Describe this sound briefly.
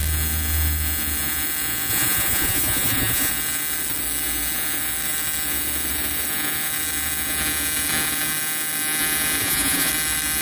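AC TIG welding arc from an Everlast 325EXT welder, set to a 150 Hz AC frequency, running steadily as 4043 filler is fed into a patch on a cast aluminum valve cover: an even, electric buzz.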